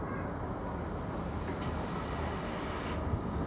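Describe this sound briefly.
Farm tractor's diesel engine working hard under load as it drags a weight-transfer pulling sled down the track.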